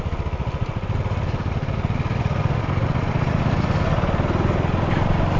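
Motorcycle engine running at low revs, a steady low pulsing that grows a little louder near the end.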